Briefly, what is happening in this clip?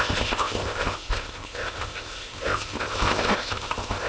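Enduro mountain bike descending a rough dirt forest singletrack: a continuous rattle of tyres, chain and frame over roots and bumps, with frequent knocks and a few heavy thumps. The rider is breathing hard from the effort of a timed race stage.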